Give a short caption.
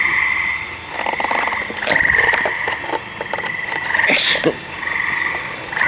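A chorus of gray treefrogs trilling.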